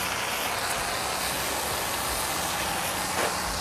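Hot-water pressure washer spraying a rinse stream onto concrete: a steady, even hiss of water with the washer's engine running underneath. A voice cuts in at the very end.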